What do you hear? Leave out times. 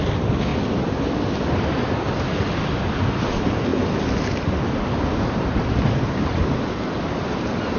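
Choppy sea surf washing against rocks, with wind buffeting the microphone.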